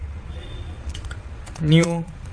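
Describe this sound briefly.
Typing on a computer keyboard: irregular, scattered key clicks.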